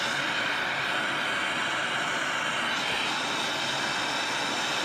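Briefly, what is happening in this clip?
Hose-fed gas torch burning with a loud, steady hiss as its flame heats the copper sweat joints on a brass boiler air separator.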